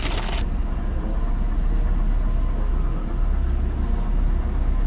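Car engine idling with a steady low rumble. About half a second of paper-bag rustling at the very start.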